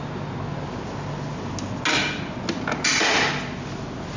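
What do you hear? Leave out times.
Hard knocks and clatter of handling at a laboratory COD reactor, over a steady low hum.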